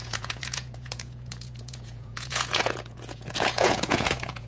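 Foil Pokémon trading-card booster pack wrapper being torn open and crinkled as the cards are pulled out: irregular crackling and tearing, loudest and densest in the second half.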